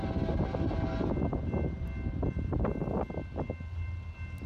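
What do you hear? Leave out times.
Approaching diesel locomotive's air horn sounding.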